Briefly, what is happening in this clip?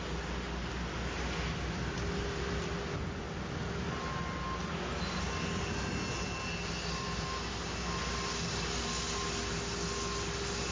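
Construction machinery engines running steadily.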